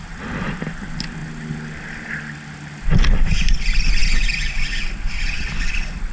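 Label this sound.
wind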